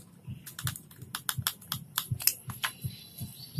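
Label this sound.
puzzle pieces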